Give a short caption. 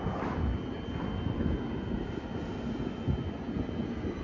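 London Underground 2009 Stock Victoria line train at the platform, its doors shutting.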